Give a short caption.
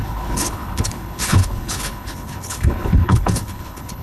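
Racing tyres being loaded into the back of an SUV: dull thumps and knocks of the rubber tyres against each other and the cargo floor, with handling noise.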